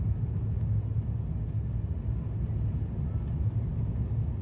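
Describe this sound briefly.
Steady low rumble of cabin noise inside an Airbus A350-900 on approach with flaps extended, from its Rolls-Royce Trent XWB engines and the airflow over the wing.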